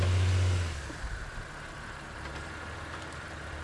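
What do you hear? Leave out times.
Lifted Honda Passport's 3.5-litre V6 engine pulling the SUV slowly over a rocky trail ledge, revs rising and falling in several pushes with short easing-off pauses between them.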